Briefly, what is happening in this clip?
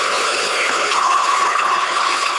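Electric drive motor and gearbox of a radio-controlled Huina dump truck whining in short stretches as it drives over dirt, with scattered small clicks and scrapes.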